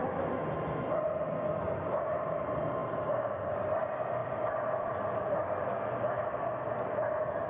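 Steady background din of a large exhibition hall at a dog show, a constant hum-like noise with dogs barking in the background.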